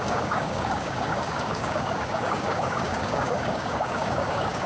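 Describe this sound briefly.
Shallow rocky stream running over stones, a steady sound of flowing water.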